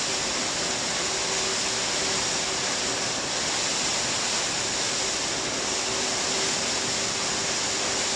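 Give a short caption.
Propeller wash churning behind a large car ferry's stern: a steady, loud rush of turbulent water.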